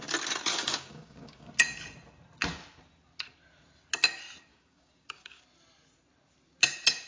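A metal spoon stirring rolled oats and almond milk in a ceramic bowl: a scraping stir, then several sharp clinks and taps of the spoon against the bowl.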